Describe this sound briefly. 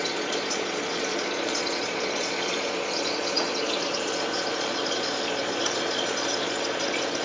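Saltwater reef aquarium's circulation pumps running: a steady rush of moving water with a constant pump hum. A few short, sharp clicks now and then.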